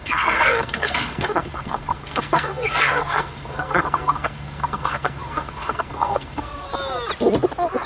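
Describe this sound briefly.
A small flock of hens clucking and calling over one another.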